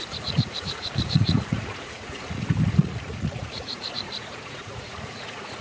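Wind buffeting the microphone in irregular low gusts. Over it comes a high, rapid ticking trill of about seven even ticks a second: once for about a second and a half at the start, then again briefly about four seconds in.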